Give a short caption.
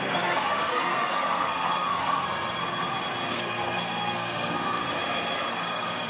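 Ice rink game sound during youth hockey play: skate blades scraping and carving on the ice.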